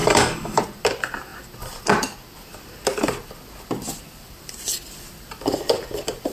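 Irregular clicks and light knocks of makeup items and their cases being picked up, opened and set down.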